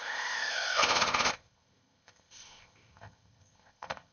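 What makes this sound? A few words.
power driver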